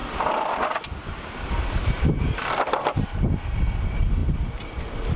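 Jeep Wrangler Rubicon driving slowly over a muddy dirt trail: engine running under the tyres' crunch and squelch through the mud, with uneven surges of rushing noise.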